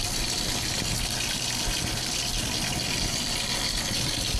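Kitchen faucet running a steady stream of water into a stainless steel sink, rinsing a thermometer's metal probe held in the stream.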